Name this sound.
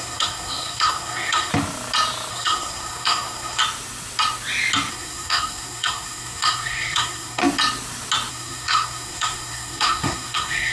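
wall clock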